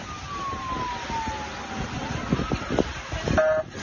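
Emergency vehicle siren wailing, its pitch sliding slowly down and then rising again, over wind noise on the microphone. Near the end a steady horn-like tone sounds twice briefly.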